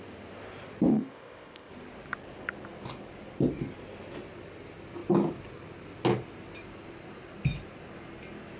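Scattered knocks and thuds, about five louder ones a second or so apart, with small clicks and clinks between them: household objects, plugs and cables being handled and moved about on a carpeted floor.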